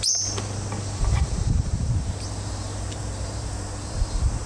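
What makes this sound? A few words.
insects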